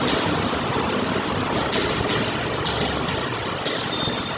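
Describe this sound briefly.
Chalk writing on a blackboard: scattered light taps and strokes with a few brief high squeaks, over a steady hiss that slowly fades.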